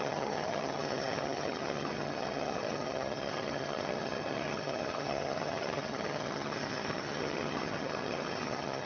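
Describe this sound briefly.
Steady helicopter engine and rotor noise with a constant whine, unchanging throughout.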